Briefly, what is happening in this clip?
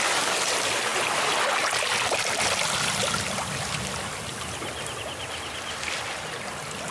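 Ocean surf: waves breaking on a beach and washing up the sand, with the sound of water hissing between them.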